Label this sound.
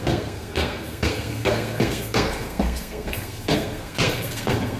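footsteps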